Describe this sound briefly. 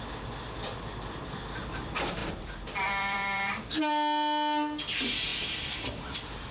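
Diesel railcar's engine idling with a steady rumble.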